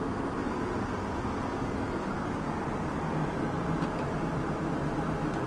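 Steady drone of an airliner's cabin noise heard inside the lavatory. Near the end the vacuum toilet flush starts with a sudden loud hissing rush.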